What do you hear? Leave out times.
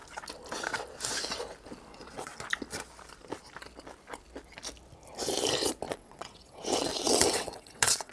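Close-miked eating of instant ramen and kimchi.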